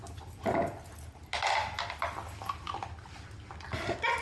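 A few sharp knocks and clatters of a tennis ball and a border collie's muzzle against a plastic dog bowl as the dog drops the ball in, the loudest knock about one and a half seconds in.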